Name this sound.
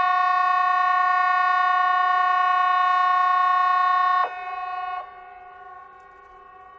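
civil defense siren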